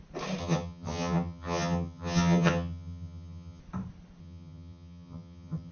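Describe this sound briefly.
Ratchet wrench tightening the lock nuts of a wall-mounted spare tire carrier.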